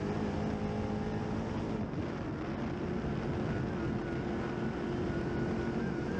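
The 604 crate small-block V8 of a dirt Late Model race car running hard at racing speed, heard from inside the cockpit. The engine note wavers and climbs in pitch about halfway through, over a steady rush of tyre and dirt noise.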